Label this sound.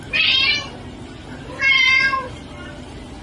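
cat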